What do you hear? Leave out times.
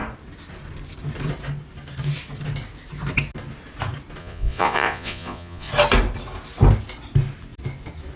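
Irregular metallic clinks, taps and knocks of hand tools and loose parts against the rusty housing of a drill press head being dismantled, with a few louder knocks among them.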